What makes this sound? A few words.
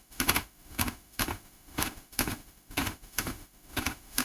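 clock mechanism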